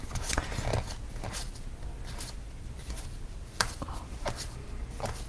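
Trading cards being flipped through by hand one at a time: faint, irregular flicks and slides of card against card, about one or two a second.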